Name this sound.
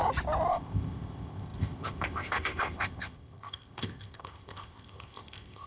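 dog chewing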